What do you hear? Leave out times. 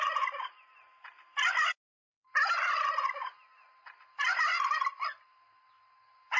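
Domestic turkeys gobbling over and over.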